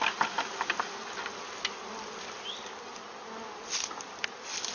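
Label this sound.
bee swarm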